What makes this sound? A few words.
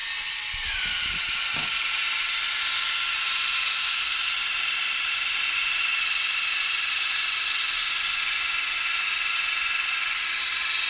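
misting system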